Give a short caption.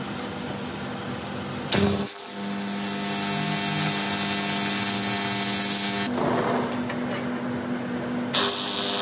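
AC TIG welding arc on aluminium pipe, a steady electric buzz with hiss.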